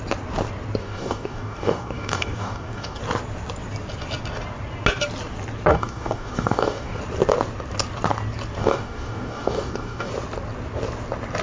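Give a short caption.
Close-miked biting and chewing of pieces of a baked clay pot (matka): irregular sharp crunches between stretches of chewing.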